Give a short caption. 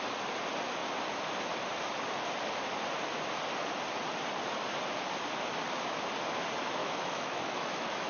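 Steady rush of white water pouring over a river weir and churning in the stopper wave below it.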